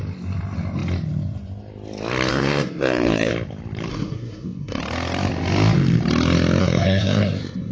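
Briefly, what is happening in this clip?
Dirt bike engine revving hard as the bike rides by on a motocross track. The pitch climbs and falls with each burst of throttle.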